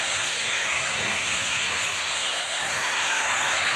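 Steam locomotive passing close by, giving a steady rushing hiss with no distinct exhaust beats, easing slightly near the end.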